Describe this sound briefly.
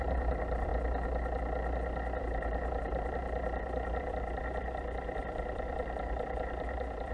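Steady low hum of a boat's engine heard through an underwater camera.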